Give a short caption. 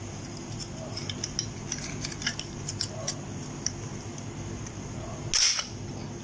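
Aluminium ring-pull drink can cracked open with a sharp pop, amid light clicks of the can and glass being handled.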